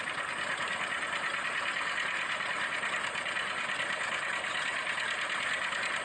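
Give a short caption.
Antique John Deere tractor engine running hard under load as it drags a weight transfer sled, a steady, rapid firing beat throughout.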